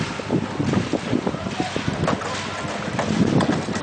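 A wheelbarrow rattling and crunching over a gravel path, with footsteps on the gravel: an irregular run of knocks and crunches, loudest a little after three seconds in. Wind buffets the microphone.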